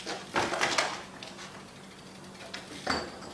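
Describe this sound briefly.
A BMX bike crashing down onto asphalt after a bailed hop-whip attempt.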